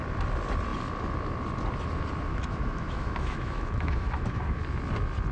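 Wind buffeting the microphone, with a steady high hum in the background. Scattered light clicks and taps come from handling a pompano and the jig hook in its mouth on a plastic fish-measuring board.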